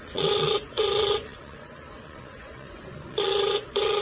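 Mobile phone ringback tone heard through the phone's speaker: a double ring, two short beeps close together, then the same pair again about three seconds later. The outgoing call is ringing at the far end and has not yet been answered.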